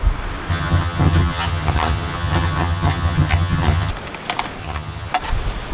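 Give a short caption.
Utility knife ripping a vinyl siding corner post lengthwise, the vinyl giving sharp clicks and cracks at irregular intervals. Wind rumbles on the microphone throughout.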